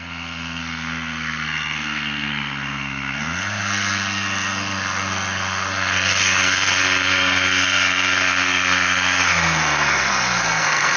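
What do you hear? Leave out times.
Ford Transit van's diesel engine accelerating through the gears, its pitch climbing in each gear and dropping at three gear changes, getting louder as the van comes closer.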